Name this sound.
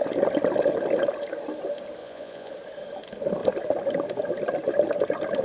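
scuba regulator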